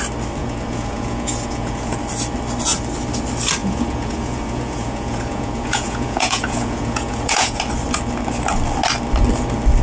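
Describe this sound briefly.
Hard plastic toy pieces being handled: light clicks and taps as a cupcake-shaped toy makeup compact is moved, closed and set down.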